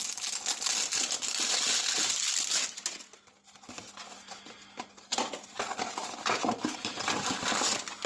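Plastic wrapping of a Funko Mystery Minis blind box crinkling as it is handled and torn open by hand, with a quieter pause in the middle and sharp clicks of the packaging in the second half.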